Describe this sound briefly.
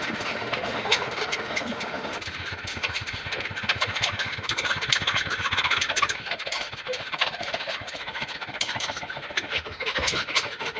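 Home-built Stirling hot-air engine with diaphragm pistons running a miniature ride-on locomotive, a fast, uneven clatter of knocks as it hauls loaded wagons on a load test.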